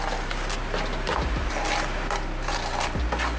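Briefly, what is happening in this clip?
Plastic spatula stirring a thick, creamy gravy in a frying pan, scraping and knocking irregularly against the pan.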